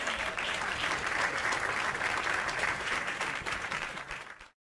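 Live audience applauding, thinning out and then cutting off abruptly about four and a half seconds in.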